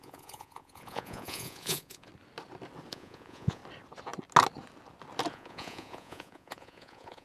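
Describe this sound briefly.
A cardboard product box being cut open and unpacked by hand: soft, irregular rustling of card and paper, broken by a few sharp clicks and taps.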